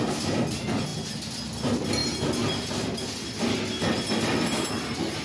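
Continuous mechanical clatter and rumble inside a carnival fun house, with many short knocks and thumps from its moving parts and feet on its floor.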